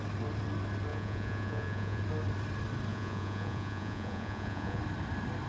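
The diesel engine of a Caterpillar M320 wheeled excavator, running steadily as the machine drives and turns, with a constant low hum.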